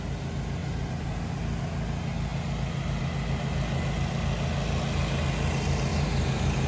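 Gas engine on a truck-mounted pressure-washing rig running steadily at a constant speed, slowly growing louder.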